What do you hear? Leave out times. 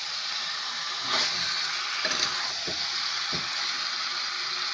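Chicken, potato and onion sizzling in oil in a kadai while a metal spatula stirs and scrapes through them, with irregular clicks and knocks of the spatula against the pan. This is the kosha stage of the curry, the pieces being fried down with steady stirring.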